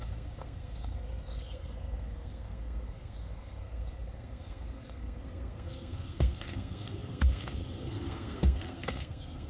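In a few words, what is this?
knocks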